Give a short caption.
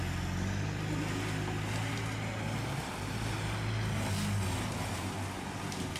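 Off-road 4x4 engine running under load, its pitch shifting a little as the vehicle works its way out of a muddy creek.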